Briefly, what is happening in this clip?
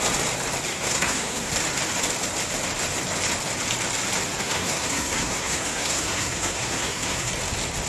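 Heavy rain with hail coming down, a steady hiss broken by many sharp clicks of hailstones striking.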